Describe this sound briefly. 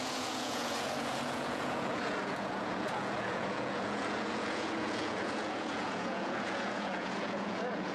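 A pack of IMCA Hobby Stock race cars running at racing speed on a dirt oval, their engines blending into one steady, loud drone.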